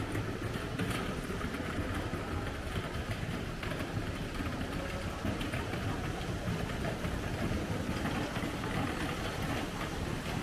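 Steady rushing, rumbling noise of water falling from an indoor waterfall into a pond.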